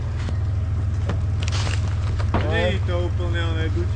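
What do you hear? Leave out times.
Toyota 4Runner's engine idling steadily.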